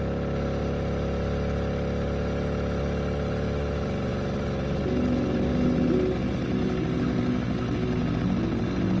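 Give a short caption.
Small engine of a motorized bike running while it is ridden.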